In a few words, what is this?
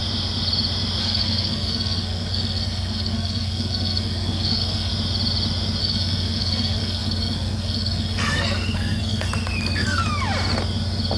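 cricket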